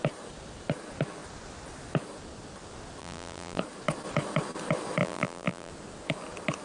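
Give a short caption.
Stylus tip tapping and clicking on a tablet's glass screen while handwriting: a run of faint, sharp clicks at an uneven pace, in clusters with short pauses.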